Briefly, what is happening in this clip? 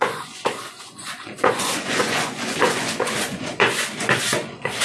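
Plastic squeegee scraped in repeated strokes over a self-adhesive marble-pattern sheet, smoothing it down onto a kitchen slab.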